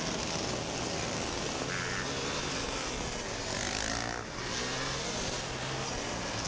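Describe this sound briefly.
Suzuki LT-Z400 sport quad's single-cylinder four-stroke engine revving up and down as it is ridden, under heavy wind noise on the camera's microphone.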